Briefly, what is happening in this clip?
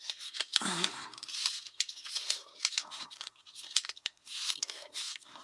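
Crinkling and rustling of plastic packets and a translucent paper pocket as craft embellishments are handled and pushed into a journal pocket, with sharp irregular crackles and short rustles coming in uneven spells.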